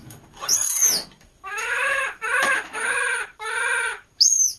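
Infant vervet monkey calling: short, high, falling chirps about a second apart, then a run of four longer, wavering cries, then one more chirp near the end. These are the distress calls of a frightened, newly orphaned baby.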